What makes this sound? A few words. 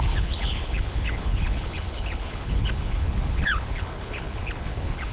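osprey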